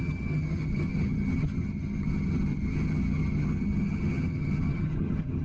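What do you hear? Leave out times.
Toyota FJ40 Land Cruiser's engine working under load while rock crawling up a ledge.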